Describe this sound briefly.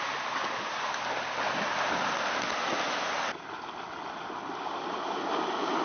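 Ford Bronco Everglades driving through mud and puddles: tyres churning and splashing water and mud, with the engine running underneath.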